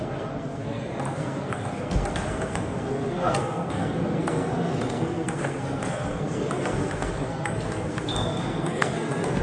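Table tennis ball clicking off bats and table in a serve and rally, with more ball clicks and voices from other tables in a busy hall.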